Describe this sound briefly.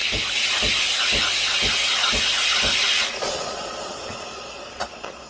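Breville Barista Pro steam wand.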